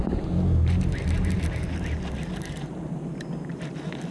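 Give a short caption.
Fishing rod and baitcasting reel being handled for a cast.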